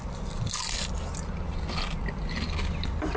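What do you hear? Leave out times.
A mouthful of crispy fried chicken being bitten and chewed.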